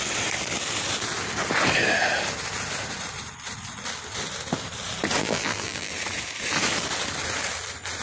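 Bamboo-stick gold sparkler burning, a soft fizzing with scattered sharp crackles as it throws sparks.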